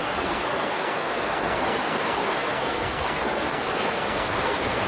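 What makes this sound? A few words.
ocean waves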